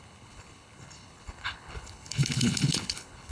Dog shakes himself and panting. Outdoor recording.
dog, panting, shake